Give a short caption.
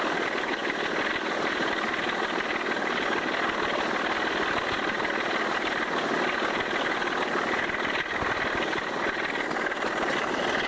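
Sulzer 6LDA28 diesel engine of a BR Class 25 locomotive working hard at full power, a loud, steady, unbroken engine sound.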